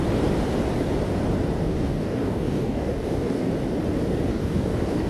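Ocean surf washing onto a sandy beach: a steady, even rush of breaking waves, heaviest in the low range, with no single crash standing out.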